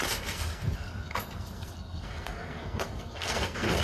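A few short, light knocks and rustles from someone moving about to fetch a bag of potting soil, over a steady low background rumble.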